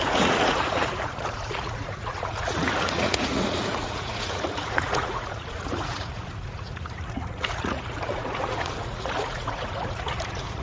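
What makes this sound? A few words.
waves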